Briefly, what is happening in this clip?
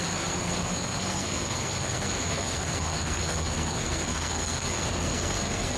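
Insects calling steadily: one high, unbroken whine and, below it, a fast pulsing trill, over a low background rumble.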